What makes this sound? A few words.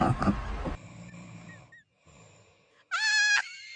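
animal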